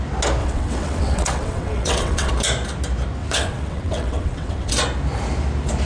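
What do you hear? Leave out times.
Small metal wrench ticking and clicking on the bolts of a steel switchgear cover panel as they are undone, in irregular clicks with a couple of sharper knocks early on. A steady low hum runs underneath.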